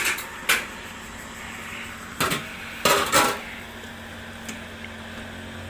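Stainless-steel ice cream tubs clanking as ice cream is scooped out: a handful of separate metal knocks and clinks of the scoop and lids against the steel canisters, the loudest pair about three seconds in.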